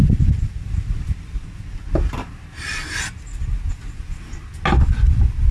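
Large kitchen knife sawing through a crusted cured meat on a bamboo cutting board, the blade rasping against the wood, with a few short knocks of knife and board.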